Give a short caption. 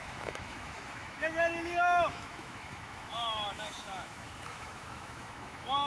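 Children's high-pitched voices shouting and calling out on an open field, in four short bursts with rising and falling pitch.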